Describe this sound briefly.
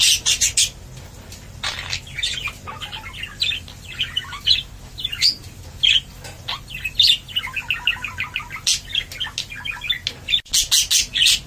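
Budgerigars chattering and warbling, with a run of short chirps and soft trills.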